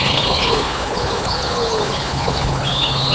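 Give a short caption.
Woodland birds singing in many short phrases throughout.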